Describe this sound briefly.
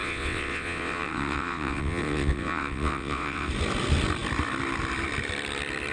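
Suzuki LTR450 quad's single-cylinder four-stroke engine racing hard, heard on board, its revs rising and falling again and again over a heavy rough rumble.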